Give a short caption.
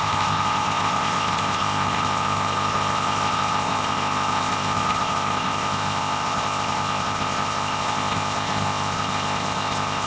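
A small fishing boat's engine running steadily at a constant speed, with a steady high whine over it.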